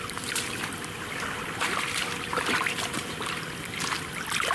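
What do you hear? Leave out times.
Rubber boots stepping through shallow water and mud at the river's edge, with scattered light splashes and water trickling.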